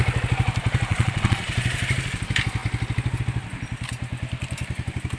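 Royal Enfield Meteor 350's single-cylinder engine running at low revs, with an even thumping beat of roughly a dozen pulses a second; the beat gets a little softer about three and a half seconds in.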